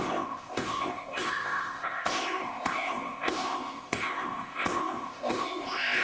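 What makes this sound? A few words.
punches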